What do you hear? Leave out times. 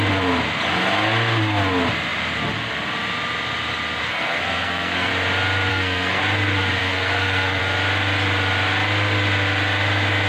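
Toyota Innova engine revved in three quick blips.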